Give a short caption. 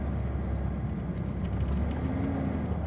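Caterpillar C13 diesel engine of a 2007 MCI D4500CL coach heard from on board, running steadily.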